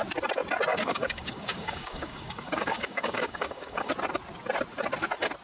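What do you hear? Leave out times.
Roof tiles clinking and knocking against one another as they are picked off stacks and laid on the battens: a dense, irregular clatter of short hard clicks.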